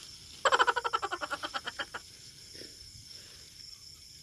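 A frog calling: a quick run of about fifteen croaks, roughly ten a second, that fades away over a second and a half. A steady high insect drone sounds underneath.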